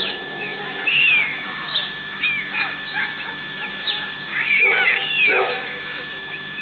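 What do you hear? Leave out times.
Bird calls picked up by a webcam microphone at a stork nest: many short chirps and whistles that slide up and down in pitch.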